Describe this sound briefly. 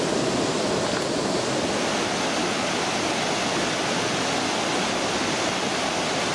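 Steady rush of white water pouring over a concrete weir.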